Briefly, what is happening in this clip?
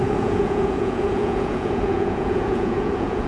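A train running along an elevated brick railway viaduct: a steady rumble with a held mid-pitched hum.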